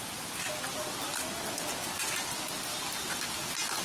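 Hard crab shells clacking against each other and the aluminium pot as hands shift the crabs: about five sharp, irregular clacks, the loudest about one and a half seconds in and near the end.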